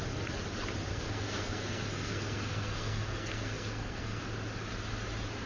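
Ocean surf and wind rushing over the microphone, under a steady low hum.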